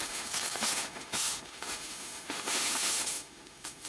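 Children's tent's fabric door flap rustling and crinkling as a hand handles it, in several short rustles and a longer one near the three-second mark.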